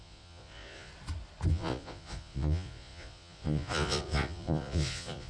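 Hand tools knocking on the lawn tractor's steel steering parts as a socket ratchet and wrench are fitted to the steering link nut: single sharp knocks about one and a half and two and a half seconds in, then a quick cluster of clanks.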